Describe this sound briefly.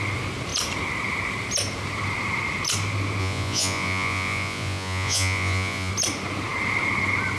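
Frogs calling in a chorus.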